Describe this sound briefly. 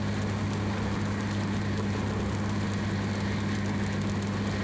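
Vehicle cabin at steady driving speed: a constant low engine drone over an even rush of tyre and road noise from the wet pavement.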